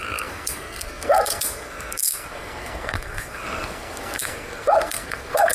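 Metal handcuffs being put on, with sharp ratcheting clicks and metal handling, among short pitched sounds that rise and fall, heard a few times.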